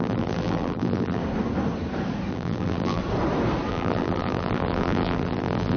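Heavy mobile crane toppling from a barge onto houses: a loud, continuous rumbling crash of grinding metal and falling debris, with water thrown up as it comes down. A faint squeal rises and falls about halfway through.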